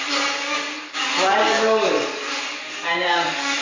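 A person's voice in three short stretches, with pitch that rises and falls, and no words the recogniser could make out.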